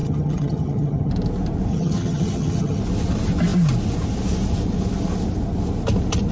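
Steady low hum of a car idling, heard inside the cabin. About three and a half seconds in comes a short falling voice-like sound, and near the end a couple of sharp plastic-bag crinkles.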